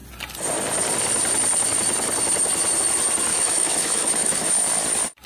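Helicopter hovering low, its rotor beating steadily with a thin high whine over it. The sound starts about half a second in and cuts off suddenly near the end.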